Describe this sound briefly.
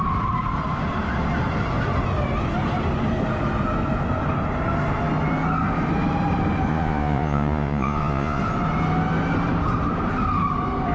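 Electric go-kart running at speed through curves: the motor whines, its pitch drifting up and down as the kart speeds up and slows, over steady tyre and rolling noise.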